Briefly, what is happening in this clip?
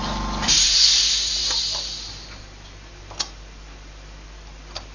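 Workshop air compressor motor running with a steady hum.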